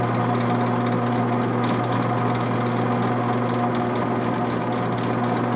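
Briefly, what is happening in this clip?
Benchtop drill press running steadily with a constant low hum, boring holes through a thick wooden block.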